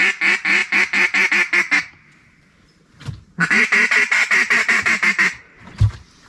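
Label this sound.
duck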